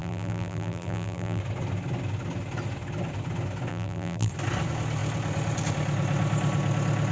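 Mahindra Major Jeep's four-cylinder diesel engine running at idle. There is a sharp click about four seconds in, after which the engine runs louder.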